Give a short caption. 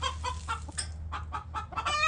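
Backyard chickens clucking.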